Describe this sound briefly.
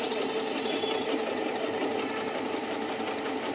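Singer C5605 sewing machine running steadily, its needle stitching a zigzag stitch through fabric.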